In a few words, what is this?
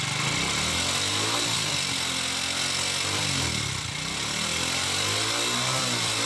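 motorcycle engine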